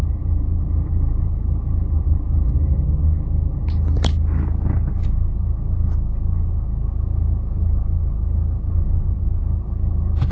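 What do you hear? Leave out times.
Steady low rumble of an off-road 4x4 crawling slowly over a rocky trail, heard from inside the cabin, with scattered knocks and clicks at intervals.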